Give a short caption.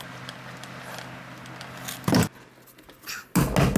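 Hands-on construction work with foam building panels and tools.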